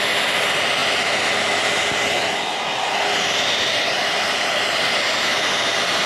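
Alan Truman hot-air blow brush running steadily, a rush of blown air with a faint steady whine, as it is drawn through a section of wet hair.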